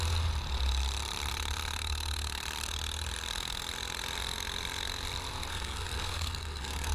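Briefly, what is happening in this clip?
Dirt kart engine running hard, heard from onboard the kart at racing speed.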